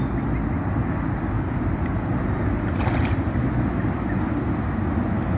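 Steady low outdoor rumble with a brief hiss about two and a half seconds in.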